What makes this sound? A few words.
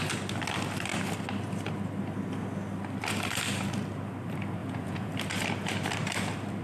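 snack packet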